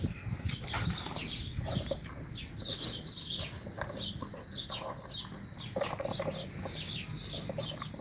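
A large dog eating chunks of bread from a plastic bowl: chewing and crunching, with a few sharp knocks and clicks. Small birds chirp over it the whole time, in short high repeated calls.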